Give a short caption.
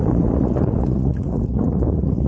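Wind buffeting the microphone: a steady, rough low rumble that rises and falls slightly.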